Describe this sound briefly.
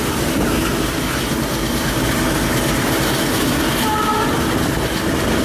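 Express passenger train running, heard from on board: a steady rumble of wheels on rail.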